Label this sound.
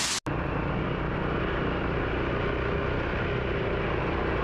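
waterfall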